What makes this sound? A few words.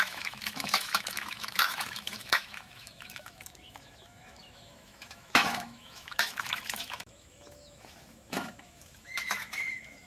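water splashing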